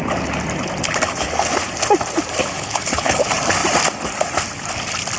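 A weimaraner splashing in lake water, slapping the surface with its front paws in a run of irregular splashes from about a second in, as it tries to swim and does not yet paddle properly.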